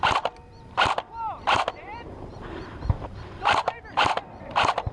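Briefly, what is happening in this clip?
Airsoft rifle firing single shots on semi-auto.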